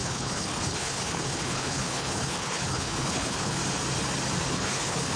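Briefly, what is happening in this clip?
Steady, dense din of jute mill machinery running, with a low hum underneath.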